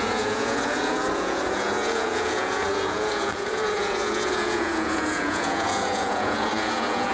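World Superbike racing motorcycles running at high revs on the circuit, several engine notes overlapping and gliding up and down in pitch as the bikes go by.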